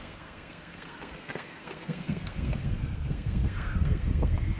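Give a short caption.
Electric radio-controlled touring cars whining as they accelerate and brake around the track, rising and falling over heavy wind rumble on the microphone.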